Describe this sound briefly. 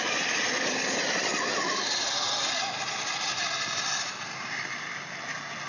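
Electric motors and gearboxes of small RC crawler trucks whining as they drive over a dirt track, with tyres crunching on soil.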